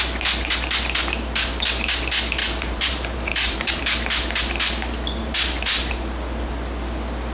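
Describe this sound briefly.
Lace tint spray in medium brown being sprayed onto a wig's lace in short spritzes.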